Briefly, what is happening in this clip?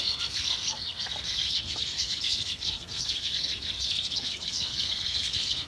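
A dense, continuous chorus of many small birds chirping in trees.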